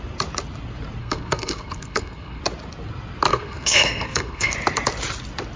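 Popcorn kernels popping inside a foil-dome popcorn pan held over a wood fire: irregular sharp pops, coming faster in the second half.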